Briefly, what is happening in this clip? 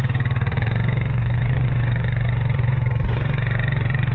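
Vehicle engine running steadily while driving.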